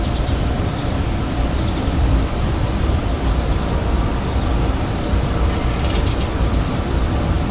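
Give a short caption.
Insects calling steadily.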